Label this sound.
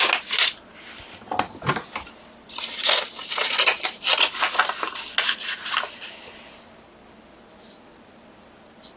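paper envelope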